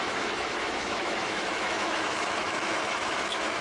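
Steady, faint sizzling and bubbling of food cooking on the stovetop.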